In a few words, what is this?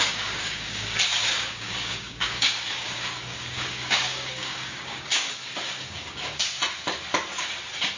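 shovel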